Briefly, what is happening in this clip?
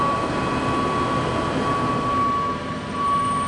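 CNC lathe turning and grooving an aluminium part under coolant spray. A steady hiss of coolant opens and closes the sound; in between, the cutting noise comes in with a low rumble and a steady high whine.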